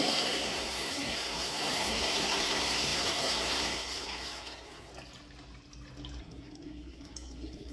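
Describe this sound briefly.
American Standard Afwall wall-hung toilet flushing through its flushometer valve.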